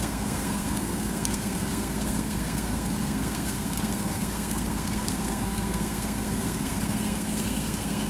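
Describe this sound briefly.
A fire engine's motor running steadily as it pumps the hose lines, under a continuous rushing hiss of the burning house and water spray from the hose streams.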